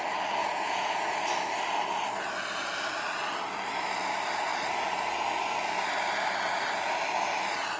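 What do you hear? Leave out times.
Small handheld gas torch burning with a steady hiss, its flame shrinking heat-shrink crimp terminals on a spliced fog light wire.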